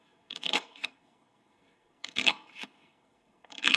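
Hobby knife slicing through black tape over a cardboard edge: three short cuts about a second and a half apart.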